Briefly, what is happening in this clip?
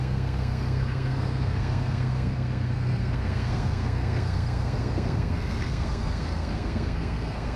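Tiller-steered outboard motor of a small rigid inflatable boat running steadily under way, with wind buffeting the microphone and water slapping the hull.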